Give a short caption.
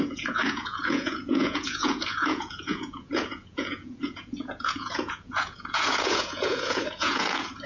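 Crushed ice being bitten and chewed.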